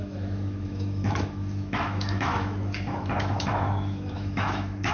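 Wet squelching and rubbing of fingers working thick masala paste into a pomfret fish on a plastic plate, a series of short strokes about every half second, over a steady low hum.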